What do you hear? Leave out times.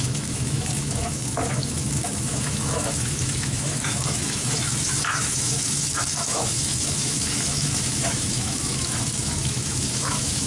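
Butter sizzling and bubbling in hot caramelized sugar in a nonstick pan, stirred with a wooden spoon that scrapes and knocks against the pan now and then.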